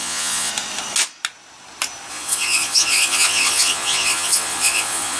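Piano-key transport controls of an RCA YLG43 solid-state reel-to-reel tape recorder clicking, once sharply about a second in as the tape is stopped and again near the end. In between, the reels spin in rewind with a steady faint whir and light high ticking.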